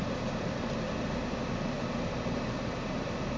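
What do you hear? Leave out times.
Car engine idling steadily with the car standing still, a constant low hum heard from inside the car.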